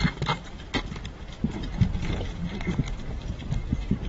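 Underwater sound heard by a diver's camera: an irregular crackle of sharp clicks with soft low knocks in between.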